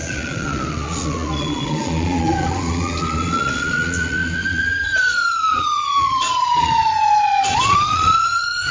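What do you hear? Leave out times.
Police siren wailing.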